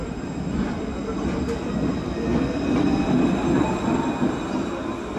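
Tram running on rails, its rumble growing louder to a peak about three seconds in and then easing off.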